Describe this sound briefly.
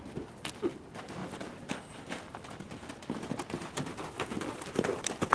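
Hoofbeats of a quarter horse colt loping loose around a sand round pen: irregular thuds of hooves in the soft footing, with a few sharper clicks.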